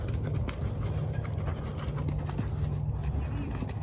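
Mustang walking on dirt, its hooves giving soft scattered footfalls over a steady low rumble.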